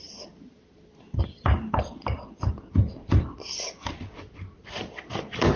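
Hands handling a hard-shell diamond-painting storage case, making a run of small, irregular taps and clicks, the loudest about five and a half seconds in.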